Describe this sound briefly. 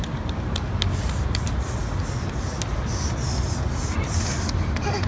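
A child's bare feet slapping on deck tiles while running: a string of quick, irregular sharp slaps over a steady low rumble.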